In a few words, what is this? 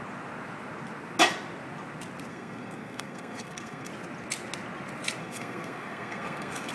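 knock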